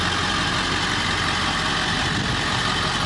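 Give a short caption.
A 1999 Ford F250's 7.3-litre Power Stroke V8 turbo-diesel idling steadily.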